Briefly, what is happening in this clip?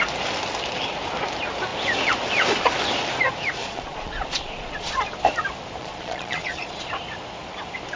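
Chickens clucking as they feed, in short scattered notes.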